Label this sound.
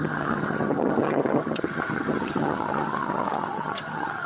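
wind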